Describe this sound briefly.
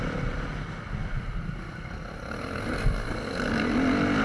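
Dirt bike engine being ridden on a motocross track.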